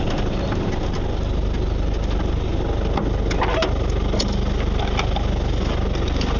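Off-road 4x4 engine idling steadily, heard from inside the cab, with a few light knocks and rattles about two and a half to four seconds in.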